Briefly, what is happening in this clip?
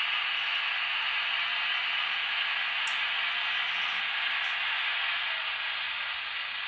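A steady, even hiss with no engine note or rhythm.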